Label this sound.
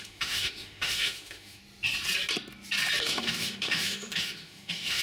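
brush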